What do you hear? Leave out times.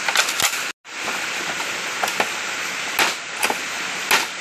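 Machete blade chopping into bamboo.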